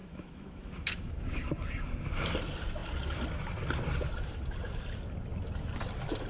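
A hooked sheepshead splashing and thrashing at the water's surface as it is reeled in, getting louder about a second in, over a low rumble of wind on the microphone.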